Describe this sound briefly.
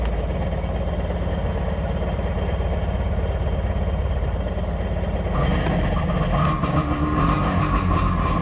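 A personal watercraft (jet ski) engine starting and running out of the water on its trailer.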